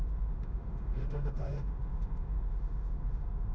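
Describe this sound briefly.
Steady low rumble of a car driving on a paved road, heard from inside the cabin: tyre and engine noise.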